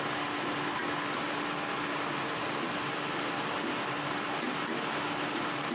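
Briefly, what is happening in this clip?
Scattered light clicks and taps from hands working on a toaster oven's metal casing, about eight in all.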